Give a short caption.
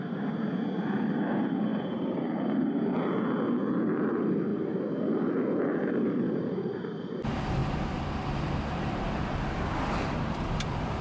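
Jet airliner taking off, its engines a rush of noise that swells and eases under a steady high whine.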